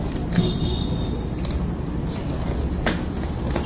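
Packing tape being peeled off a cardboard box and the cardboard flaps pulled open: scattered crackles and rustles, with one sharper crack about three seconds in.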